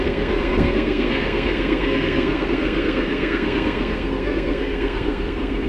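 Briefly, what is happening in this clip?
CP GE AC4400CW diesel-electric locomotive with its 16-cylinder engine working hard as the rear-end pusher of a loaded coal train, running steadily at high throttle and slowly fading as it moves away up the grade.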